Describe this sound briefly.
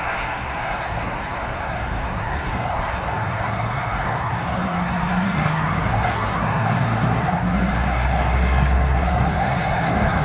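Single-car KiHa 120 diesel railcar pulling away from a station.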